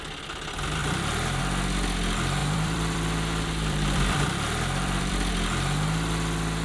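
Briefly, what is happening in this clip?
A few short dings.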